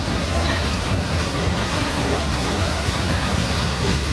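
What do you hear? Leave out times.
Freight train of tank cars and covered hoppers rolling past at close range: steady, loud noise of steel wheels on the rails, heaviest in the low end and unbroken throughout.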